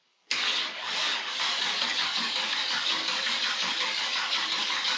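Starter cranking a Chevrolet small-block V8 that starts about half a second in and keeps turning with a steady rhythm, without the engine catching. The engine has sat for months and is being cranked without starter spray to draw fuel through the fuel filter into the carburettor.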